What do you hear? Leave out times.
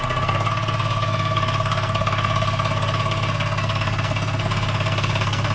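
Sailboat's inboard engine running steadily at idle, heard up close in its open engine compartment.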